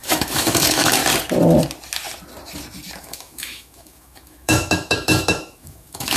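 Metal measuring spoon scraping and scooping cornstarch and tipping it into a bowl of mashed potato. About five seconds in, a few light clinks of the spoon on the container ring briefly.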